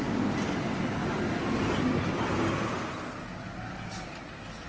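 Wheel loader's diesel engine working under load, louder for about the first three seconds and then easing off.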